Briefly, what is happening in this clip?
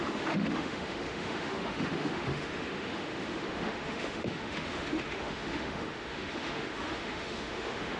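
Water lapping against a small boat's hull at sea, with wind on the microphone and a few louder knocks scattered through.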